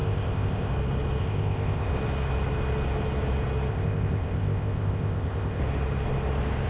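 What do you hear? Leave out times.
Mack truck's diesel engine idling steadily with a low hum.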